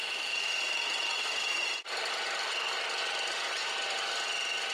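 Electric leaf-shredding machine running, with a steady high whine over a rasping grind as fresh leaves are fed through and chopped, a step in making plant dye. The sound drops out for an instant about two seconds in, then carries on.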